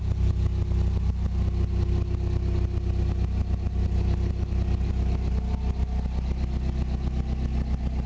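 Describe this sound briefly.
The Mazda 323 GTR's turbocharged 1.8-litre four-cylinder engine running at a steady idle.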